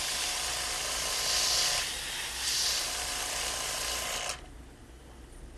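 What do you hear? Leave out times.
Gravity-feed airbrush hissing as it sprays paint at low air pressure (five to ten psi), with a couple of stronger bursts as the trigger is pressed harder.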